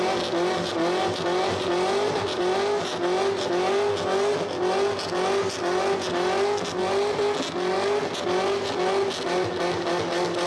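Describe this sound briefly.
A car doing a burnout: the engine is held at high revs that waver up and down, while the spinning tyres squeal steadily.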